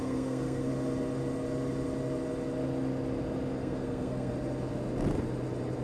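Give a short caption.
Honda CB650R's 649 cc inline-four with its stock exhaust, heard on board while cruising at a nearly steady speed, the engine note drifting only slightly up and down.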